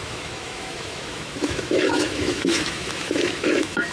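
Wooden spatula stirring and scraping through onions and green chillies frying in oil in a metal cooking pot. The strokes start about one and a half seconds in, with a couple of sharp knocks among them.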